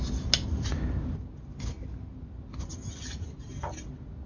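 Jointed plastic legs of an Acid Rain Marine Waterstrider toy being bent and handled: faint rubbing with a few sharp plastic clicks, the sharpest about half a second in.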